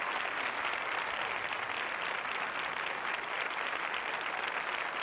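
Theatre audience applauding: steady, dense clapping.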